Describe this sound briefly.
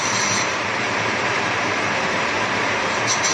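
Metal lathe turning a Tullu pump housing, the tool bit cutting down the ring where the impeller runs with a steady, rough scraping noise. The cut lowers that ring so the impeller runs closer and the pump's pressure comes back.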